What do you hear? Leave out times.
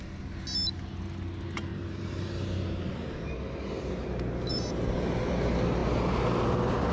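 A car driving by close on the road.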